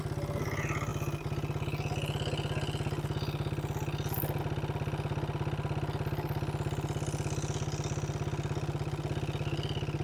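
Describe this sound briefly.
Motorcycle engine running steadily at an even, unchanging pitch.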